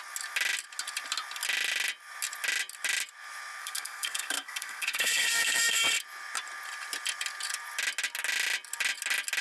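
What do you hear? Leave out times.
Metal tools working at a spot weld on the rusted steel tail panel of a 1989 Chevy K5 Blazer: rapid, irregular metal-on-metal knocks and clatter in bursts with short pauses.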